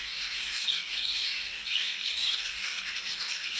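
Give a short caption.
Many budgerigars chattering, chirping and squawking together in a dense, continuous chorus.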